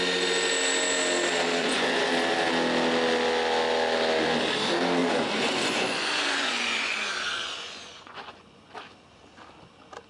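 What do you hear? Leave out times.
A power drill boring a series of holes through a van's steel side panel, marking out a window opening.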